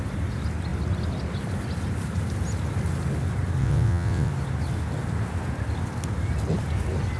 Pig field, Amners Farm, Burghfield, UK - Berkshire sow and piglets
This is the sound of a lovely Berkshire sow and her piglets in a field. These pigs are free range and get to snuffle about in the grass all day, but the little ones are very demanding, and constantly harassing mum for milk. When I was hanging out and listening, she didn't seem of a mind to give them any, and kept rounding on them to try and get them off her teats. The little squeals are the noises of baby pigs being shunted out of the way by their slightly grumpy mama, who just seemed to want to rootle in the mud in peace without the constant demands of the tiny piglets (who can blame her). It was amazing to hear the little squealy noises of the babies.
Reading, UK